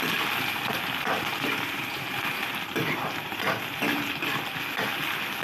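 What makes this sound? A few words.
frying pan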